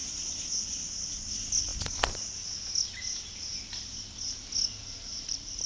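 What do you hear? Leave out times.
Crickets chirring steadily in a high pulsing band.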